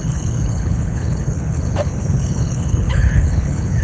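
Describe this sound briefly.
Outdoor summer ambience: insects chirping in a steady repeating rhythm.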